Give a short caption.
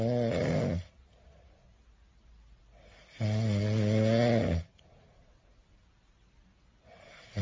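Pomeranian puppy snoring in its sleep.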